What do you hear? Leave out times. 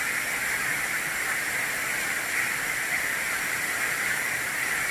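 Waterfall pouring down a rock face and splashing into its pool: a steady rush of falling water that never lets up.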